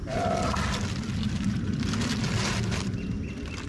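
Water splashing and sloshing as a hooked eel thrashes at the surface, loudest in the first three seconds, over a steady low rumble.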